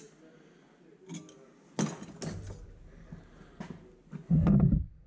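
Clinks and knocks of a hardened steel knife blade and metal tools being handled at a clamp, a few sharp taps spread through, with a heavier low thump near the end.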